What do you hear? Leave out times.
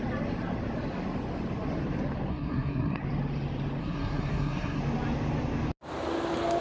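Busy city street traffic: buses and cars running past.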